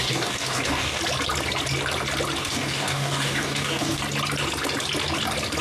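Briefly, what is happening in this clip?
Water from a small fountain spout and a filter outlet pipe splashing steadily into a garden fish pond.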